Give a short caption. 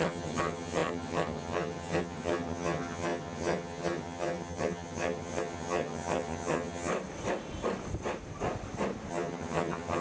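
BR Standard Class 2 steam locomotive working a train, its chimney exhaust beating in a steady, even rhythm, heard from a coach window further back.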